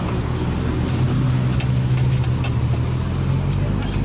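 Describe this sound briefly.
Metal spatula scraping and clinking against a large flat metal pan as rice noodles are stir-fried, over a sizzle of frying.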